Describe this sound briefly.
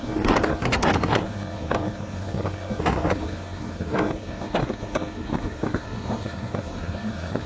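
Motorcycle riding at road speed: a steady low engine drone under loud wind buffeting on the microphone.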